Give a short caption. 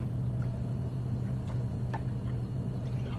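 Frothy milkshake poured from a blender jar into glass tumblers: a faint liquid pour with a few light ticks, over a steady low hum.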